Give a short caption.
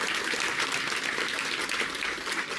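Audience applauding, many hands clapping densely.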